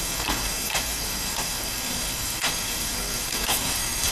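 Chinon FB-354 Amiga floppy drive clicking, its head stepping in sharp ticks about once a second: the drive's disk-change polling, a sign that it does not see a disk, which the owner traces to a faulty disk-detect microswitch.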